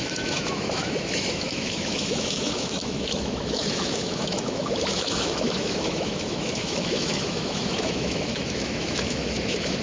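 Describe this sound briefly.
Steady rush of churning river water flowing out below a weir's gates, with scattered light clicks.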